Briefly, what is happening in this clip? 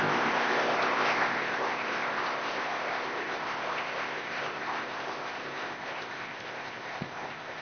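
A large audience applauding steadily, the applause slowly fading away.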